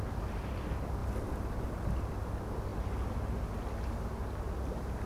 houtribdijk: trintelhaven - the city, the country & me: trintelhaven, at the shore of the dike
seagulls, traffic noise
the city, the country & me: july 6, 2011